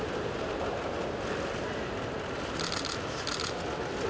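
Two quick bursts of camera shutter clicks, each a rapid run of clicks, about three seconds in, over steady background noise.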